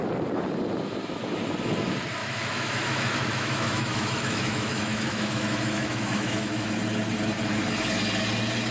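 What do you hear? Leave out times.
A 1957 Chevrolet Bel Air's engine running as the car rolls slowly past at low speed.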